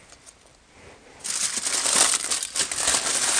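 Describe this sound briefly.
Aluminium foil crinkling and rustling as food is folded and wrapped in it.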